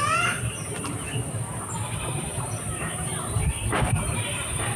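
Insects droning in one steady high-pitched tone, with a short rising call right at the start and a few soft thumps about four seconds in.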